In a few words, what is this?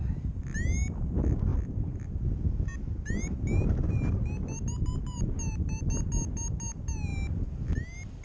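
variometer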